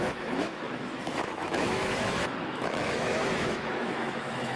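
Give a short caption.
Monster truck engines revving hard, the pitch climbing and dropping again and again as the trucks launch over and land on crushed cars.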